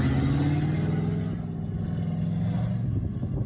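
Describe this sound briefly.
1968 International Harvester 3/4-ton pickup's engine running and revving as the truck drives off, its pitch rising and falling several times.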